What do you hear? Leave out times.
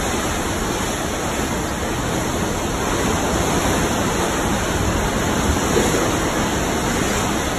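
Ocean waves.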